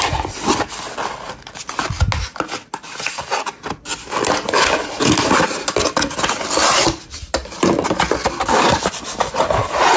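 Handling noise from unpacking an insulated bottle: irregular scrapes, rubs and light taps of the bottle against a cardboard box and crinkle-cut paper packing filler.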